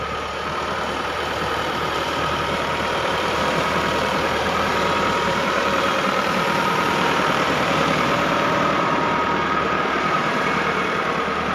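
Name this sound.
tractor engine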